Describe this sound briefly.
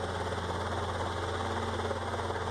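Robinson R22 Beta II helicopter running steadily. Its four-cylinder Lycoming O-360 piston engine and two-blade main rotor make a continuous drone as the helicopter settles from a low hover onto the pad.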